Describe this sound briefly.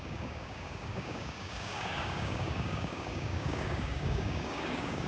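Street traffic with motorbikes going by, swelling a few times as vehicles pass, over wind buffeting the microphone.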